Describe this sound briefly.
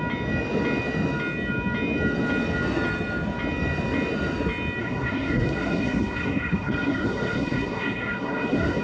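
Amtrak passenger train of Superliner cars passing at speed over a grade crossing.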